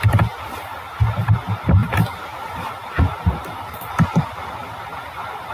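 Scattered soft clicks and low thumps from a computer mouse being clicked close to the microphone, about a dozen spread irregularly.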